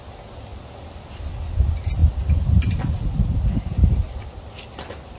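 A few light metallic clicks of needle-nose pliers working the wire clips on the air compressor motor's capacitor terminals, over a low, irregular rumble from about one and a half seconds in to about four seconds in.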